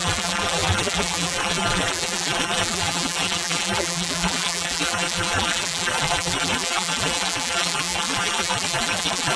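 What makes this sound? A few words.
rain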